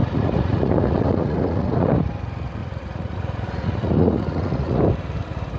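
Hero Honda CD 100 Deluxe motorcycle's single-cylinder four-stroke engine running steadily while the bike is ridden along a road. Rushing noise swells twice, in the first two seconds and again around four to five seconds in.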